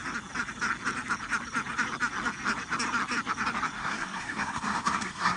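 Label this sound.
duck flock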